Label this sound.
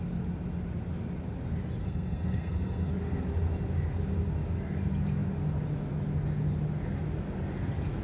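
parakeet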